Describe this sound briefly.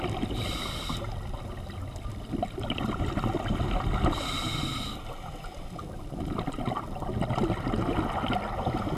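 Scuba breathing through a regulator, heard underwater through a camera housing: a steady muffled rumble and gurgle of exhaled bubbles.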